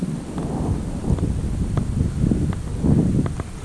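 Wind buffeting the microphone, a low uneven rumble, with a few faint clicks.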